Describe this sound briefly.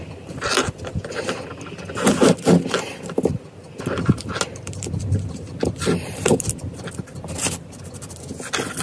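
Small screwdriver turning in the screw terminals of an Arduino Nano carrier board as jumper wires are clamped in and handled, giving faint, irregular clicks and scrapes.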